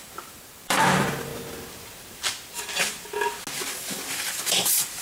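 Cleaning inside a microwave oven: a sharp knock with a short ringing decay about half a second in, then a few light taps and clicks, then two quick hissing spray-bottle squirts near the end.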